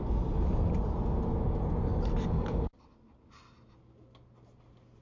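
Road and engine noise inside a moving car's cabin, a loud low rumble. About two and a half seconds in it cuts off abruptly to a quiet room with a faint, steady low hum.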